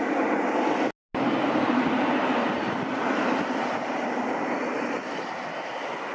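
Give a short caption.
Jet engines of a Boeing 777 freighter running at taxi power, a steady whine and rumble as it rolls past.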